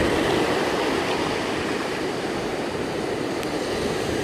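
Ocean surf breaking and washing up a sandy beach, a steady rushing.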